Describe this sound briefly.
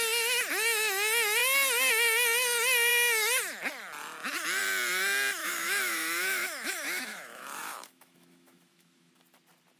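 Two-stroke gas chainsaw cutting into a tree's root ball, held at high revs in several long cuts with its pitch wavering under load and dropping back toward idle between them.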